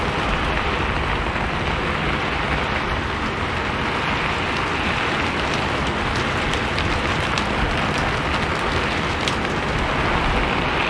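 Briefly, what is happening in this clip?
Steady rainfall, with occasional sharper drops standing out.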